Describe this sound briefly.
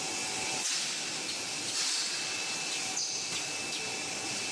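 Bottle conveyor and packing machinery running steadily.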